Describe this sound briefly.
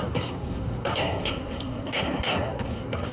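A metal tool poking and stirring lump hardwood charcoal through the steel cooking grate of a Weber kettle grill: irregular clinks and scrapes of metal on the grate, and charcoal lumps knocking together.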